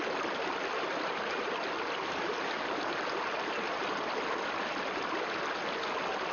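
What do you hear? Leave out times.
Steady rush of running stream water, with no distinct events.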